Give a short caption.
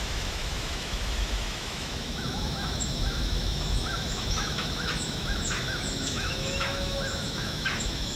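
Field-edge ambience.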